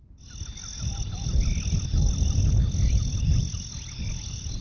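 Outdoor frog-and-insect ambience fading in over the first second: frogs calling in short, repeated croaks over a steady, pulsing insect chorus, with a low rumble loudest in the middle.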